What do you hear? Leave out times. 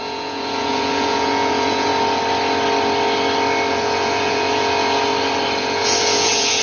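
Compressed air from a blowgun hissing through the pressure washer's water pump head, blowing out brake cleaner and loosened debris. An air compressor hums steadily underneath.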